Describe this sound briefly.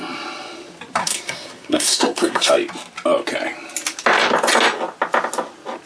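Ratchet screwdriver clicking and steel tools and parts clinking against the cast-iron underside of a Singer 127 sewing machine as its screws are loosened.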